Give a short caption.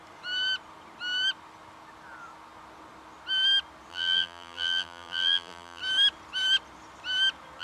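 Singing honeyeater calling.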